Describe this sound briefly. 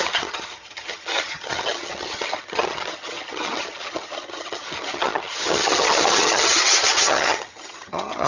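Cardboard box being handled, with irregular scraping and light knocks of cardboard.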